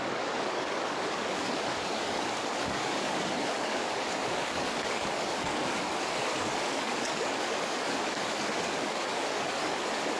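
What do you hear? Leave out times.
Fast mountain river running steadily in a strong current.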